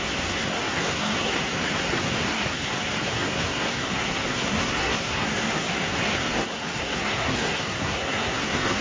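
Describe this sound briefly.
Small mountain stream rushing and splashing over rocks close by, a loud, steady rush of water.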